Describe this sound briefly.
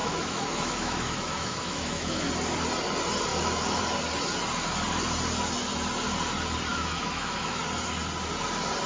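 Advance SC750 walk-behind floor scrubber running while scrubbing, its motors giving a steady whine over a low hum.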